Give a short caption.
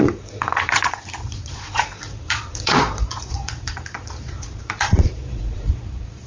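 Wet lentil and Quorn mince filling being scooped with a plastic cup onto lasagna sheets in a baking dish and spread out: soft squelching and scraping with scattered sharp clicks and knocks.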